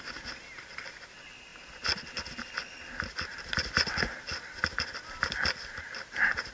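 Irregular clicks, knocks and patter of footsteps and rattling gear as a paintball player moves across grass. Near the end come a couple of loud, sharp pops from a paintball marker firing.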